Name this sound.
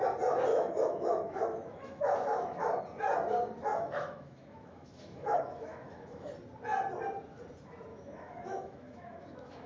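dog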